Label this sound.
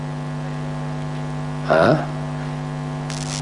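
mains hum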